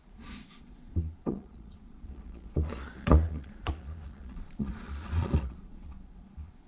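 Handling noises as a rubber piston seal is worked by finger into the bore of a motorcycle brake caliper: irregular light knocks and taps of the caliper against a wooden workbench, with brief rustling in between.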